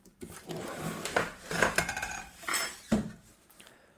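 Metal lamp arms and sockets, wrapped in plastic bags, clinking and rattling against each other as they are slid out of a cardboard box: a run of short, irregular knocks, some ringing briefly.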